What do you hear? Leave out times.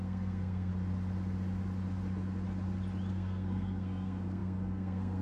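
Heavy diesel engines of a dump truck and a bulldozer running at steady high revs, a deep even drone.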